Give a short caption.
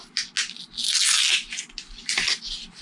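Paper band being torn off a stack of cardboard game tiles.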